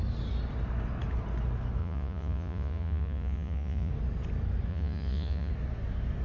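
Steady low rumble of outdoor background noise, with no clear single event standing out.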